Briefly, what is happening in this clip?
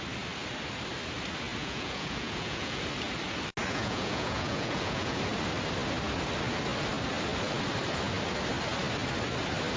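Steady rush of water from a mountain stream tumbling down a rocky cascade. The sound cuts out for an instant and changes level a few times.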